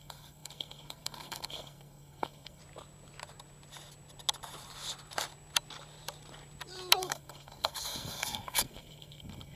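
Footsteps crunching on loose gravel with hand-held camera handling noise: irregular short crunches through most of it and a rougher rustle near the end, over a low steady hum.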